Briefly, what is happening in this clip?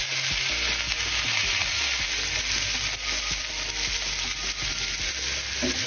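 Two whole fish sizzling steadily as they fry in a hot nonstick Teflon pan, with a few light scrapes and taps of metal tongs and spatula against the pan as they are turned.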